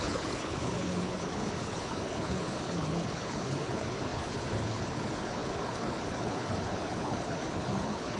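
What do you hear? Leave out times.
Shallow stream rushing and splashing over rocks: a steady wash of running water.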